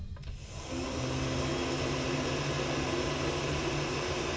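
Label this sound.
heat gun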